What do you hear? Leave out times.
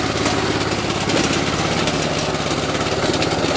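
1976 Rover Prince 19 rotary lawn mower's small petrol engine running steadily.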